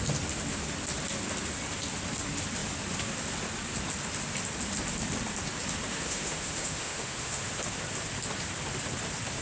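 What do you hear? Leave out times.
Heavy rain falling steadily, with many single drops ticking close to the microphone.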